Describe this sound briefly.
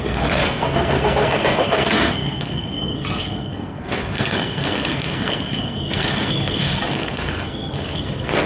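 Hands handling an impact drill kit and its packaging: irregular clicks, knocks and rustling of box and case.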